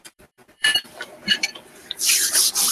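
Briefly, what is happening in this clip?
A few faint, short clinks and clicks.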